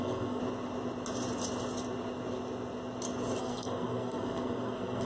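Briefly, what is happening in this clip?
Steady electrical hum, with a few faint ticks and soft swishes from a paintbrush flinging acrylic paint onto a canvas.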